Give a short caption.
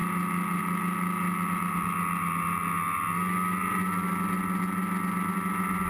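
Tricopter's electric motors and propellers whining steadily, heard from the onboard camera.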